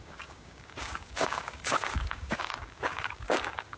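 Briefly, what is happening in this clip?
Footsteps on a forest path littered with dry leaves and twigs.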